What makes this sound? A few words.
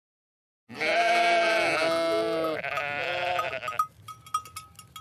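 sheep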